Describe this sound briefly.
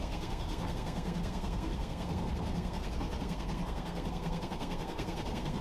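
A narrow-gauge train running steadily, heard from aboard a carriage: a continuous rattle of wheels on rails and carriage, with a dense, fast clatter over a low hum.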